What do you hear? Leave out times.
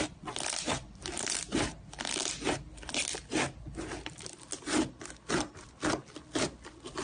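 White slime mixed with small coloured beads, squeezed, kneaded and poked by hand, giving a rapid, irregular string of sharp crackles and pops.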